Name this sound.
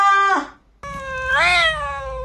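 cat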